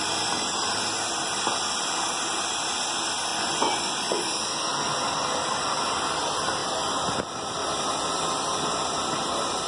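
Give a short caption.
Gas welding torch flame burning with a steady hiss while a metal lota is joined, with a few light clicks of metal now and then.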